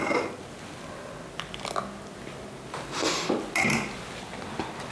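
Clinks and knocks of a metal ladle and dishes while serving soup: a short clatter at the start, a few faint ticks, then two sharper knocks about three and four seconds in.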